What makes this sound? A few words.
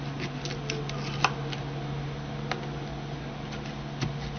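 pry card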